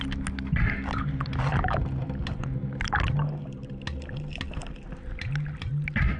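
Underwater sound picked up by a camera in its dive housing while the diver swims over a reef: water rushing and bubbling with many scattered clicks and crackles, and louder rushes about a half, three and six seconds in.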